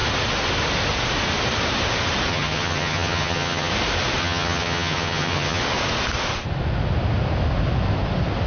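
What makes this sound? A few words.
river rapids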